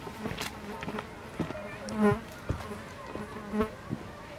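A flying insect buzzing briefly close by: a wavering buzz about two seconds in and a shorter one near four seconds, over scattered light clicks and crunches.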